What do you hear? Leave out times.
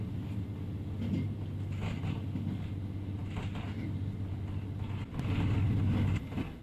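Running sound of a JR Hokkaido H100 DECMO diesel-electric railcar heard from inside the car: a steady low drone with scattered knocks from the wheels and track.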